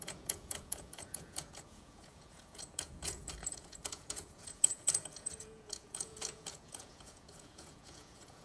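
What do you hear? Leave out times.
Small metal parts clicking and clinking at an irregular pace as washers and nuts are fitted to the bolts that clamp a rotary table to a drill-milling machine's worktable, with a few sharper clinks among them.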